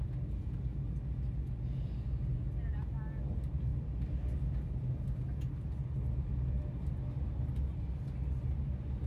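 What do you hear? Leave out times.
Steady low rumble of a moving vehicle, heard from inside it at speed, with faint indistinct voices in the background.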